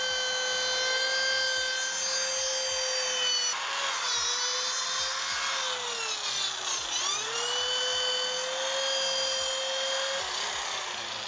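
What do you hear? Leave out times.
Corded electric drill spinning a nylon scrub brush against a supercharger housing: a steady motor whine that dips in pitch a few times as the brush is pressed in and loads the motor.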